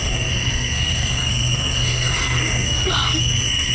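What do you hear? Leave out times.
Night ambience: insects chirring steadily in a thin high band, over a low steady hum.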